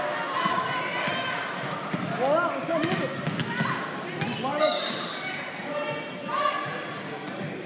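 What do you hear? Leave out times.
A basketball being dribbled on a hardwood court amid overlapping shouts and chatter of players and spectators, all echoing in a large gym.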